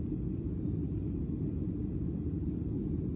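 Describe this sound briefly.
Steady low rumble inside the cabin of a Boeing 737-800 climbing after takeoff: its CFM56-7B engines at climb power and the rush of air past the fuselage, even and unbroken.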